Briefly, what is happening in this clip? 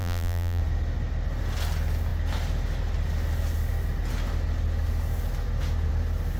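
Hands stirring dry oats and alfalfa pellets in a plastic tote, making scattered short rustles and crunches over a steady low rumble.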